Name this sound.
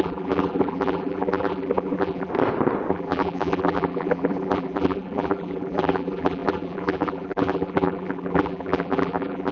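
fireworks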